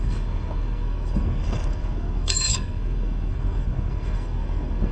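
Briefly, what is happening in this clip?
A Yanmar mini excavator's diesel engine idling steadily, with several sharp metal clinks from the steel pivot pin and washers being handled at the thumb bracket.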